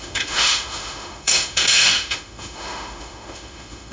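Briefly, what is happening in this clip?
Metal clanks and clinks of foundry tools being handled around a freshly poured copper casting.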